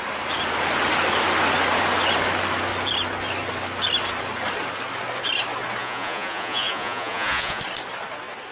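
Sea ambience: a steady wash of water with a low hum beneath it and short, high bird calls about once a second. Two sharp clicks come near the end before the sound fades out.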